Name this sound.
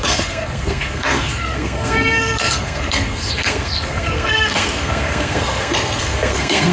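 cat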